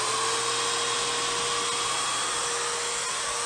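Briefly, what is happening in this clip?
Handheld Wagner Control Spray electric paint sprayer running and spraying paint: a steady motor whine over a hiss.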